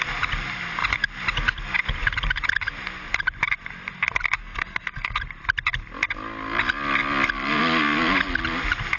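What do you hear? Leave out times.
2013 Honda CRF250R's single-cylinder four-stroke engine revving up and falling back again and again as it is ridden hard around a motocross track, with repeated knocks and buffeting over the bumps.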